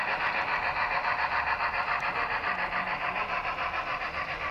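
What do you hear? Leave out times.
HO-scale model train running along the track: a steady whirring and rattling of the small motor and wheels on the rails, its pitch drifting slightly with speed.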